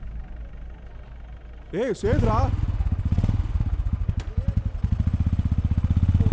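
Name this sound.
motorcycle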